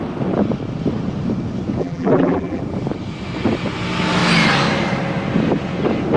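Wind rushing on the microphone of a bicycle being ridden, with short knocks and rattles, and a motor vehicle passing close by about three and a half to four and a half seconds in, its sound swelling and then fading.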